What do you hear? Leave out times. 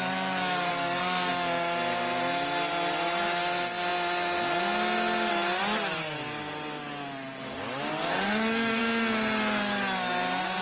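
Gasoline chainsaw cutting through a 12-inch block of solid pine, three cuts in a row. The engine holds a steady pitch under load through each cut.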